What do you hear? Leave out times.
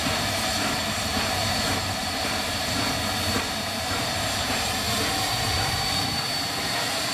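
Ol49 steam locomotive standing with steam hissing steadily from the top of its boiler, a thin high tone running through the hiss.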